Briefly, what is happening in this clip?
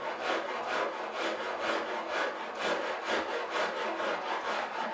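Saw rasp cutting a wooden guitar neck in rapid, continuous back-and-forth strokes, shaving a corner off to form a facet while carving the back of the neck.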